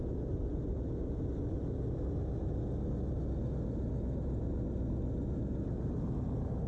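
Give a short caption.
The V8 engine of a 1973 Mercedes-Benz 300SEL 4.5 idling steadily, heard from over the open engine bay.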